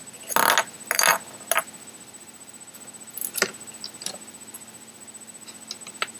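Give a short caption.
Small Christmas ball ornaments clicking and rubbing against each other in the fingers.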